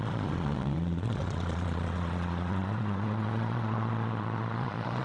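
A car engine running at low revs; its note drops about a second in, then rises slowly as the car pulls away.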